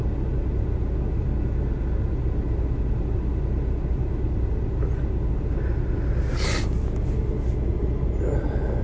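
Steady low rumble of workshop background noise, with one brief sharp hiss or scrape about six seconds in.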